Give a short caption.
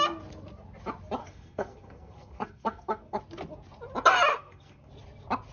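Chickens clucking: quick runs of short clucks.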